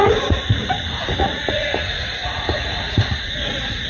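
A brief pitched voice-like sound at the very start, then a quiet room with a few faint, scattered taps and knocks.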